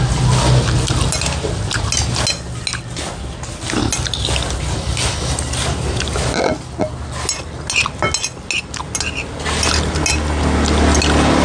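Spoons clinking and scraping on plates during a meal, in many short, scattered clicks. Near the end a rushing, rustling noise rises and becomes the loudest sound.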